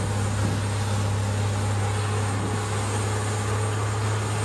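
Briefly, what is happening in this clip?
Peterson 6700B horizontal grinder running steadily under load as it grinds mulch, its diesel power unit a deep, unbroken drone with a faint high whine above it. A wheel loader's engine mixes in while it feeds the grinder.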